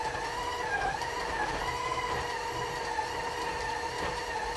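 Steady machine hum made of several faint, slowly wavering tones, with a few soft clicks.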